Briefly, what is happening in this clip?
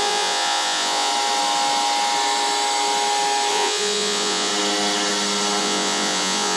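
CNC router carving V-grooves into a wooden cabinet-door panel with a V-bit. The spindle gives a steady loud whine with the hiss of the bit cutting wood.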